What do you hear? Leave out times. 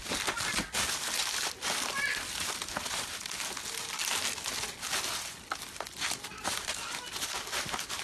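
Plastic bubble wrap faintly crinkling and crackling as it is cut and unfolded by hand, in irregular small crackles.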